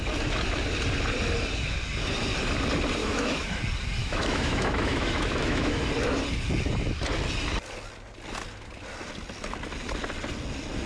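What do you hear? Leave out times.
Wind buffeting the action camera's microphone while a mountain bike rolls fast down a dirt bike-park trail, with tyres and the bike rattling over the ground.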